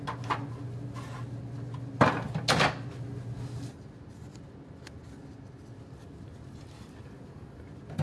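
Objects clattering as they are handled and set down on a worktable, with light clicks near the start and two sharp knocks about two and two and a half seconds in, then a quieter stretch. Just at the end a hand saw starts cutting in a plastic miter box.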